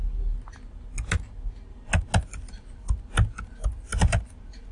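Typing on a computer keyboard: a quick, irregular run of quiet keystrokes as text is entered into a form field.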